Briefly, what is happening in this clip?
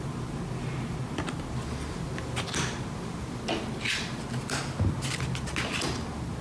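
Tarot cards being handled and turned over one by one.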